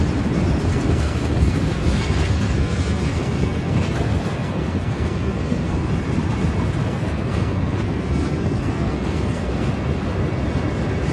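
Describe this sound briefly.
Boxcars, tank cars and covered hoppers of a freight train rolling past close by: a steady, loud rumble and clatter of steel wheels on the rails.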